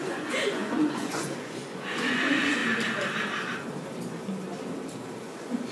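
A hammer head being rubbed briskly against a forearm, a dry scraping and rubbing noise for nearly two seconds starting about two seconds in. The rubbing is meant to charge the hammer with static electricity. Faint murmuring and chuckling run underneath.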